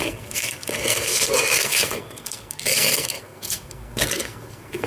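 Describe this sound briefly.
Plastic air-column packaging crinkling and rustling in irregular bursts as it is handled, with the cardboard box shifting and being handled.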